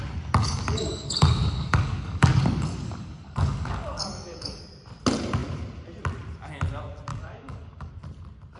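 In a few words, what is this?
basketball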